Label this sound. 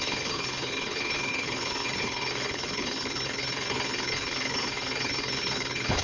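alarm clock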